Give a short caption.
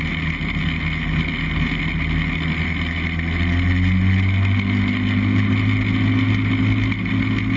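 Chinook Plus 2 ultralight aircraft's engine and propeller running steadily as the plane taxis.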